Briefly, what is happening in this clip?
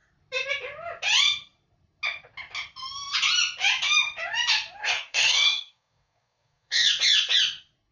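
Indian ringneck parakeet calling: a run of chirps and chattering calls that rise and fall in pitch.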